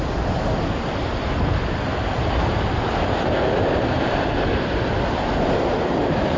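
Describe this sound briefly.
Ocean surf washing and foaming around a rock ledge, a steady rush, with wind buffeting the microphone.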